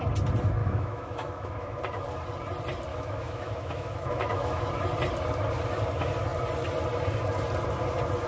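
Gas burner running steadily under a large kettle corn kettle while popcorn kernels sizzle in the hot oil. A wooden paddle stirring the kernels makes a few scattered scrapes and ticks.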